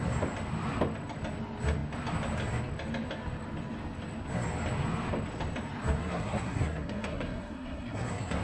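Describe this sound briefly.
ABB industrial robot arm moving back and forth between its paint cups and the canvas: a steady low rumble with scattered light clicks and knocks, and a faint high whine that comes and goes.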